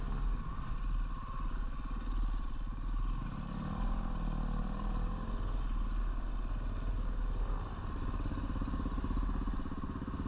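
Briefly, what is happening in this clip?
Husqvarna FE450 four-stroke single-cylinder dirt bike engine running while being ridden, its note rising and falling with the throttle.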